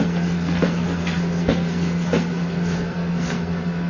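Pencil eraser rubbing on paper in short, irregular strokes, over a steady low electrical hum.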